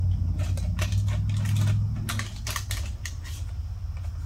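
Paper template being handled and rubbed along the edge of a console to mark a cutting line: irregular light rustles, scratches and clicks, over a steady low hum.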